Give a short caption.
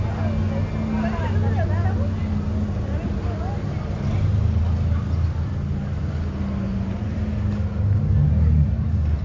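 Busy street ambience: a steady low rumble of traffic with faint background voices.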